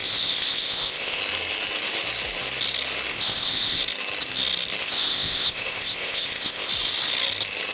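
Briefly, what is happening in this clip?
Angle grinder cutting into the steel casing of a washing machine's spin-dryer motor, grinding off the four bolts that hold the motor together so it can be opened.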